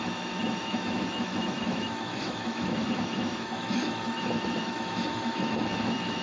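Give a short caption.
MakerGear M2 FDM 3D printer printing in PLA: its stepper motors whir through quick, changing head moves over a steady high whine.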